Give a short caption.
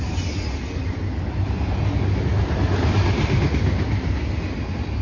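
Freight train of autorack cars rolling past, a steady rumble with wheels clacking over the rail joints and occasional wheel squeal.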